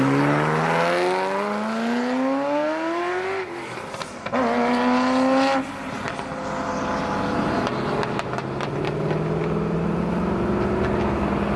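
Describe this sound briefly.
Ferrari F40's twin-turbo V8 accelerating hard away from a standstill.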